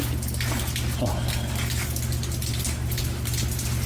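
Light rain pattering, with two short sounds falling quickly in pitch about a second apart over a steady low hum.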